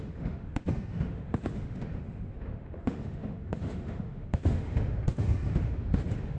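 Aerial fireworks display: shells bursting overhead in quick succession, sharp bangs at uneven intervals over a continuous low rumble.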